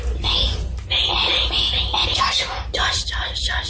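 Children whispering in short breathy phrases over a low steady hum.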